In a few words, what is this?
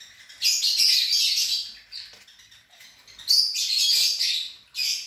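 bird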